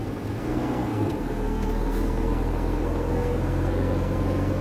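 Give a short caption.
A Tata Nano's 624 cc two-cylinder petrol engine heard from inside the cabin while driving slowly, its pitch rising and falling several times as it speeds up and eases off, over tyre and road noise.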